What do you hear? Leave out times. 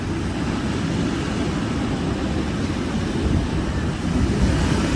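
Surf washing up on a sandy beach, loud and close, rising and falling with the waves.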